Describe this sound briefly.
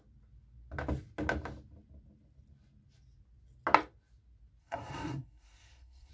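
Handling noises of a plastic-bodied electric stapler and a wooden strip on a work board.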